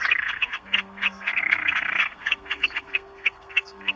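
Snipe calling: a steady run of sharp, clipped notes about three a second, with harsh rasping calls over them through the first half. This is a trappers' lure recording for drawing snipe to night nets. Low held tones sound underneath.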